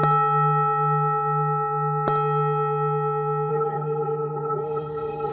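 Buddhist bowl bell struck three times, about a second and then two seconds apart, ringing on in several steady tones with a slow wobble in the lowest one. Near the end a rustle of movement rises under the fading ring.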